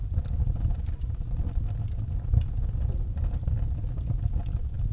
Netzow, Templin, Deutschland - iron furnace at work
an old iron furnace heating up the room
(Sony PCM D50, Primo EM172)